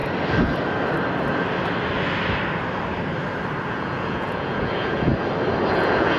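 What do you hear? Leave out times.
Boeing 767-300ER airliner's twin turbofan engines at approach power, a steady jet rush with a faint fan whine.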